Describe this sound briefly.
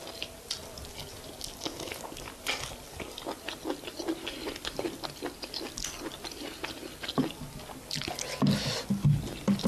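Close-up eating sounds of egusi soup and fufu eaten by hand: wet chewing and smacking with many sharp crunchy clicks, and fingers squishing through the soup.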